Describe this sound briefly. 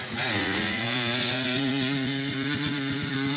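Trail motorcycle engine revving hard as the bike climbs a steep grassy slope.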